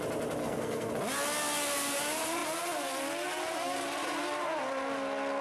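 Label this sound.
motorcycle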